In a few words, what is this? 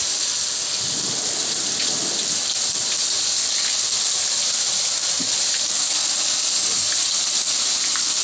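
hose spray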